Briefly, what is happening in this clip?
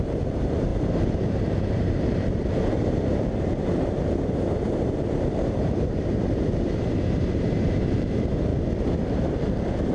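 Wind rushing over a helmet-mounted camera's microphone, with a BMW F750GS motorcycle's parallel-twin engine running underneath at road speed.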